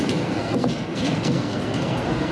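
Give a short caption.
An electric train running along the line, heard from just behind the driver's cab.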